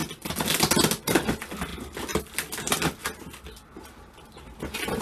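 Scissors cutting through packing tape on a cardboard box: a dense run of crackling, scraping clicks for about three seconds, then quieter, with a short burst of it again near the end.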